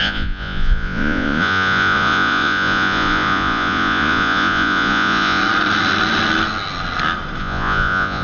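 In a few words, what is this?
dirt bike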